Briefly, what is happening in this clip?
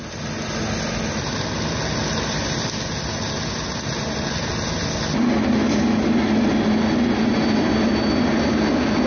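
Metal-cored wire MIG welding arc running steadily at 30 volts and 6.5 metres of wire per minute, laying a weld around a thick steel cylinder barrel.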